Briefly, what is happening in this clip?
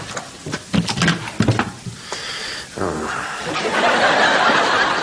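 Studio audience laughing in two waves, with a cluster of sharp knocks and thumps in between.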